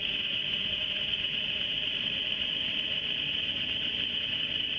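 Steady whining roar from a 2013 GMC Terrain's driveline while driving, picked up by a chassis-ears sensor clamped to the transfer case bracket where the CV axle shaft mounts. The mechanic finds this among the loudest points and takes it for a problem in the transfer case.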